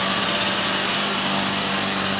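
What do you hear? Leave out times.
A small engine running steadily.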